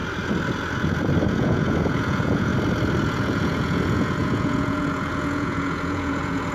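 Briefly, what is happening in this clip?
Massey Ferguson 385 tractor's four-cylinder diesel engine running steadily under load while pulling an 11-tine cultivator through hard soil.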